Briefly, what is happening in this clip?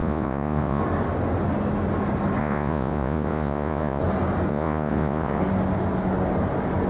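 A steady, low engine drone with a constant hum, over a haze of wind and water noise.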